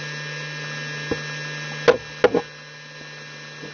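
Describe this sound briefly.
A steady low electrical hum with a few fainter steady tones above it, broken by scattered sharp clicks.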